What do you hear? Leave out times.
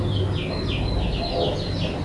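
Small birds chirping in quick, repeated series of short high calls, over a low steady hum.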